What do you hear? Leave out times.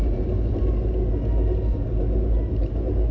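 Vekoma Loopscrew roller coaster train running with a steady low rumble.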